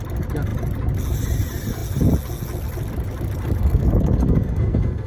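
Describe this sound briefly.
Gusty wind buffeting the microphone, with irregular mechanical rattling.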